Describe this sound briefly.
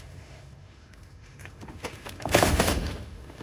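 Car tyre rolling onto a bundle of lemongrass stalks, which crackle and snap as they are crushed.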